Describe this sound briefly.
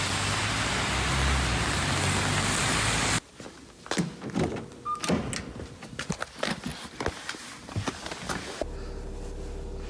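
Outdoor street noise while walking.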